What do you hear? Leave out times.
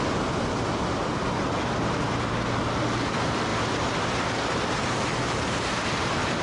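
Ocean surf breaking and washing up the shore close by, with wind on the microphone.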